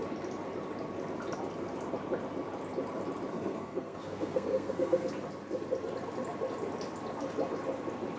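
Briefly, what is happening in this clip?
Aquarium water bubbling and trickling steadily, a dense crackle of small splashes, with a faint steady whine underneath.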